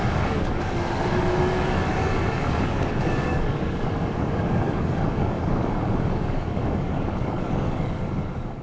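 Yamaha XSR900's inline three-cylinder engine running steadily at road speed under heavy wind and road rumble, dropping away sharply just before the end.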